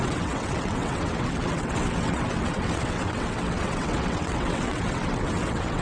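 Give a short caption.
Steady rush of wind and wheel-on-rail running noise from an express passenger train at speed, heard at an open coach door.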